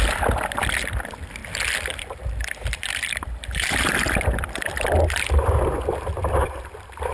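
Muffled churning and gurgling of surf whitewater around a surfboard-mounted action camera in its waterproof housing as it is dunked under a broken wave, with heavy low rumbling surges of water.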